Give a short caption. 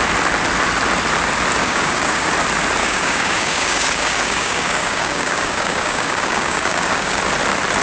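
Steady rain falling on a wet, water-covered paved road: an even, unbroken hiss.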